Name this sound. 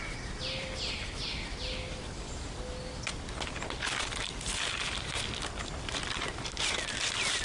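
baking paper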